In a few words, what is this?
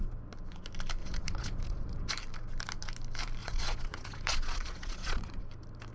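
card pack wrapper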